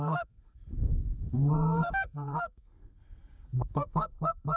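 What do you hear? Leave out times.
Goose honking: a few long, rising honks.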